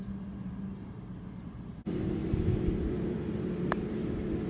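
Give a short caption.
A steady low mechanical hum, like distant traffic or machinery.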